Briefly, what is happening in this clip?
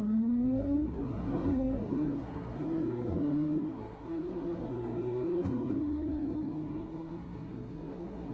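A car engine accelerating hard.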